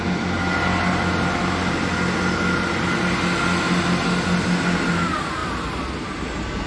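Underfloor diesel engines of a Northern Sprinter diesel multiple unit running as the train moves through the station: a steady engine hum with a whine above it. About five and a half seconds in, the hum stops and the whine glides down in pitch as the engines ease off.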